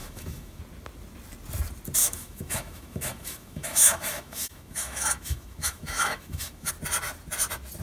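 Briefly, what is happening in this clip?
Permanent marker writing on paper.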